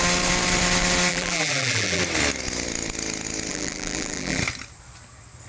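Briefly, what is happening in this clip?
Echo 24cc two-stroke brush cutter pull-started and running.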